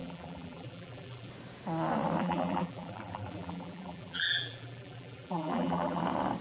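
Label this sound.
pet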